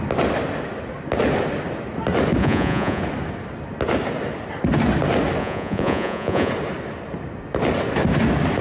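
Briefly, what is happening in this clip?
Aerial fireworks bursting overhead.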